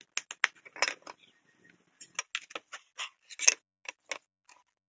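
Small wooden pieces being set down and handled on a wooden workbench: a run of sharp clicks and taps, a cluster in the first second and another from about two seconds in, the loudest one near the end.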